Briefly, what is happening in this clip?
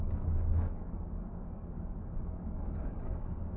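Scania K124 360 coach's six-cylinder diesel engine droning steadily while cruising, with road and tyre noise and a few short rattles.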